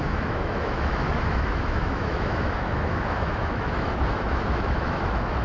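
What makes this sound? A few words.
wind noise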